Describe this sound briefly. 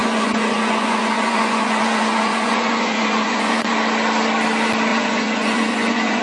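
Duramax diesel pickup engine revving in short bursts, pitch rising and falling several times as the truck works through rough ground.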